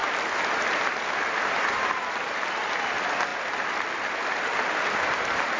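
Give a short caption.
Football stadium crowd applauding steadily.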